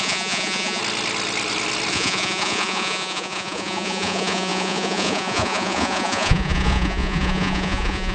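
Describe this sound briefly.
Hudson Hornet's straight-six engine idling.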